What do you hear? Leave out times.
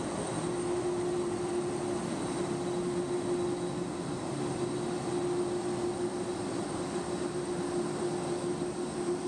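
Jet airliner's engines running at idle as it taxis: a steady rush of noise with a constant hum and a faint high whine.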